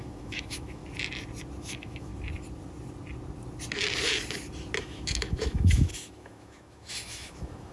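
Fingers handling and twisting monofilament fishing line while tying a knot: faint rustling, scraping and small clicks, with a louder low bump about five and a half seconds in.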